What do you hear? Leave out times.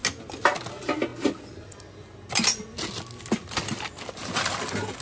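Metal cookie cutters and small tins clinking against each other, with plastic bags crinkling, as a hand sorts through a basket of them: an irregular run of small clinks and rustles.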